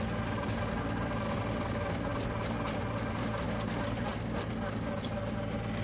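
Swaraj Target 630 compact tractor's three-cylinder diesel engine running steadily while driving a 4-foot rotavator through wheat stubble, with faint scattered ticks over the engine's even drone.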